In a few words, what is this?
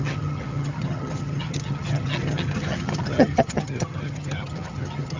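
dog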